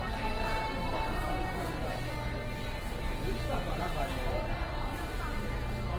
新竹市公有竹蓮零售市場, Hsinchu City - Walking in the market inside
Walking in the market inside